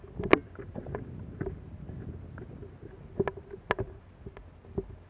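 Movement noise of a player moving through woodland with a head-mounted camera: a low rustle and rumble of kit and footsteps, with scattered sharp clicks, the loudest under half a second in and two close together a little past halfway.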